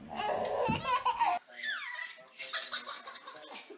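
Babies laughing: a baby's hearty belly laugh in quick bursts for about a second and a half, then, after a sudden change in sound, another baby's high, squealing laughter.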